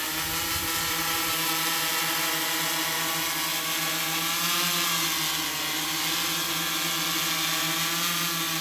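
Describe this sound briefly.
Tarot 680 hexacopter's motors and propellers humming steadily while it holds position in the air, the pitch wavering slightly as the motors adjust.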